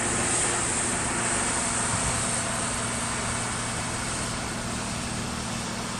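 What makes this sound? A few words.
jet engine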